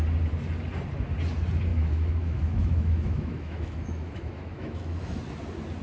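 Low rumble of wind buffeting the microphone, uneven and heaviest in the deep bass, easing somewhat in the second half.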